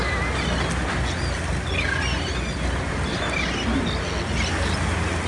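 Shrimp boat's diesel engine running with a steady low drone, with birds chirping several times over it.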